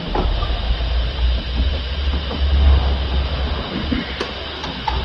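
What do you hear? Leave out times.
Light clicks and knocks of hand work on a car's rear door window glass and frame, over a low rumble that swells and fades.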